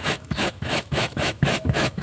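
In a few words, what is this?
scrub brush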